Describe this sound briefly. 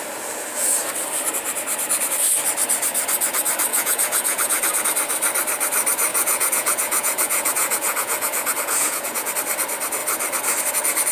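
Graphite pencil scratching on paper in quick, even back-and-forth strokes, with a few louder clicks along the way.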